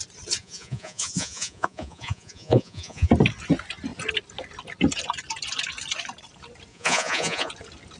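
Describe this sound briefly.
Irregular knocks, taps and small splashes of water as a wet fish trap and its catch are handled.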